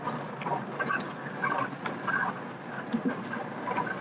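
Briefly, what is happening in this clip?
Cab noise of a pickup truck plowing snow with a Western WideOut XL plow, heard from inside the cab: irregular knocks and clunks from the truck and plow.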